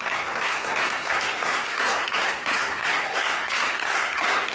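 Audience applauding. About halfway through, the clapping falls into a steady unison rhythm of about three claps a second.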